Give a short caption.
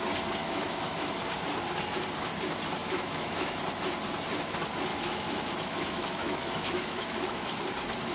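Heidelberg Speedmaster SM 74 sheetfed offset press (five printing units with perfecting and a coating unit) running steadily: a continuous mechanical hum and a high whine, with sharp clicks repeating over and over.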